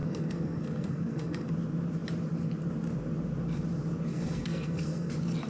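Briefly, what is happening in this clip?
Scattered light clicks and taps of small FPV drone parts and screws being handled on a workbench, over a steady low hum.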